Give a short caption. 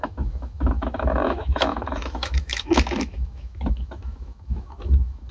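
Carpet-covered side trim panel of a Mitsubishi 3000GT centre console being handled and worked into place: a quick irregular run of small plastic clicks and taps.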